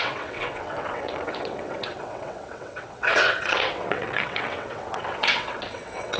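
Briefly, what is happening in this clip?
Wooden balls rolling and clicking along a wooden marble-run track.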